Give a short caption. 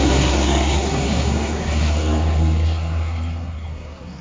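Diesel semi-truck engines pulling through the gears and passing by. The loudest is a Peterbilt 389 tractor-trailer.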